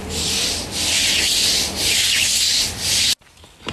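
Hand rubbing powder over the bare skin of a leg, a dry scraping rub that swells in about three strokes and then cuts off suddenly a little over three seconds in.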